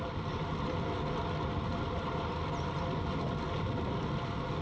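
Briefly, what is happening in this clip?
Steady rush of wind on an action camera's microphone and tyre noise on asphalt from a bicycle riding at about 36–40 km/h, with a faint steady hum through it and a few brief ticks.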